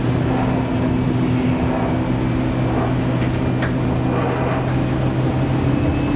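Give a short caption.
Inside a Škoda 28Tr trolleybus on the move: a steady electrical hum of several held tones over an even rush of road noise from the wet street.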